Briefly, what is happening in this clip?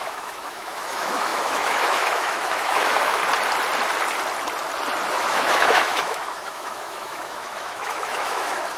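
Surf breaking and washing over rocks.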